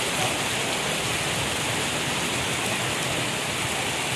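Heavy rain pouring down steadily on a paved street.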